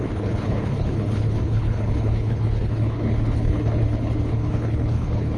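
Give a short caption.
Interior ride sound of a Nova Bus LFX city bus under way: its Cummins ISL9 diesel runs with a steady low hum, over continuous road and body noise.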